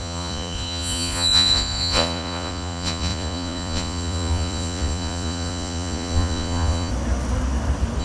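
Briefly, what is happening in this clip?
Renfe ex-class 440 electric multiple unit pulling out of the station: a steady low rumble of wheels on the track, with a slowly rising whine from the traction motors as it gathers speed.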